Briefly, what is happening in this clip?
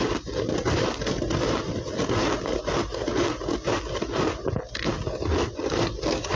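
Crunching and chewing of refrozen soft ice dusted with matcha powder, heard close up: a dense, continuous run of crunches as the ice breaks between the teeth.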